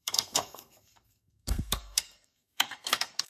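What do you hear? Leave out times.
Torque wrench ratcheting in short bursts of clicks while a front suspension bolt is tightened to 41 foot-pounds.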